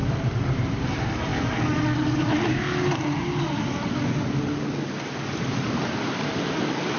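ProBoat Recoil 26 radio-controlled boat's brushless electric motor running, its pitch wavering up and down with the throttle, over a steady rush of water and wind.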